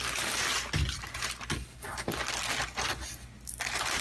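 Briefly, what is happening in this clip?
Clear plastic parts bags crinkling and rustling in the hands as keys and screws are put back into them, in bursts with short pauses and a few small clicks.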